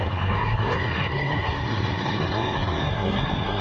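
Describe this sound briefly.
Metro Transit Green Line light-rail train passing close by: a steady rumble of wheels on track under a high whine that slowly falls in pitch.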